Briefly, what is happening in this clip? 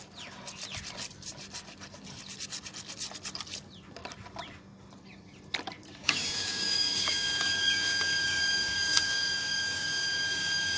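Toothbrush bristles scrubbing small plastic toy-car parts in a pan of water, with irregular scratchy rubbing and light clicks of plastic.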